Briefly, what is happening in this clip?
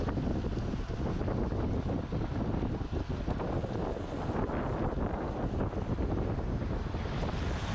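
Steady wind noise buffeting the microphone of a camera on a road bike in motion.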